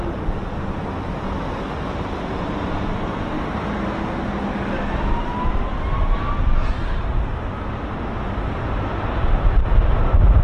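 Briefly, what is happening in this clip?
Turbofan engines of a twin-engine wide-body jetliner running at high power as it rolls down the runway.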